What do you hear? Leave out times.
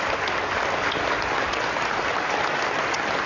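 Audience applauding: many hands clapping in a dense, steady patter that starts suddenly and keeps up.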